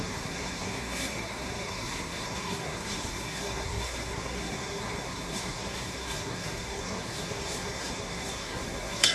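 Steady background hiss and hum while a brush works on paper, with one short ringing clink near the end as the brush knocks against the porcelain dish.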